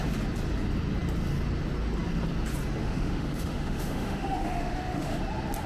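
Steady low city traffic rumble, with footsteps on pavement about once a second. A faint, high, wavering tone comes in about two-thirds of the way through.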